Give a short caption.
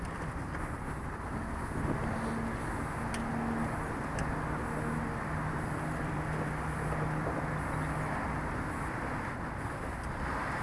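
Electric RC biplane, a Hacker A50 motor turning a 17x10 propeller, flying overhead: a steady propeller drone over even background noise.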